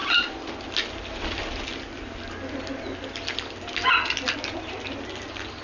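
Short calls from a feeding flock of house crows and common mynas, once just after the start and again about four seconds in, with a sharp tap about a second in.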